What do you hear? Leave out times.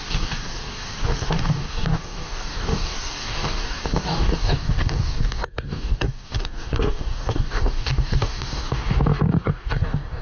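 Gulf surf breaking and washing around a camera held low in the waves.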